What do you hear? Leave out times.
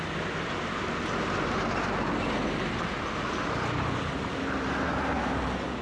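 Bulldozer's diesel engine running.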